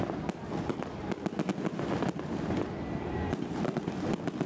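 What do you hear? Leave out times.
Fireworks display: a rapid, irregular run of sharp bangs and pops over a steady crackling background.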